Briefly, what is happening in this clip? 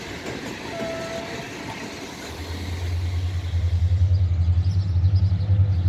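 Diesel-hauled passenger train arriving.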